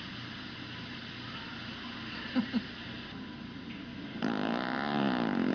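Fart noises from a Pooter fart-sound machine: two short toots a little before midway, then a long, wavering fart lasting about a second and a half near the end.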